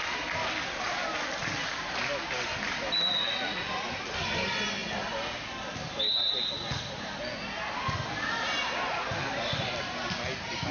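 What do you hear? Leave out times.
Volleyball being played in a gym: the ball being struck and thumping on arms and floor again and again, with several short high-pitched squeaks, under constant chatter and calls from players and spectators, echoing in the hall.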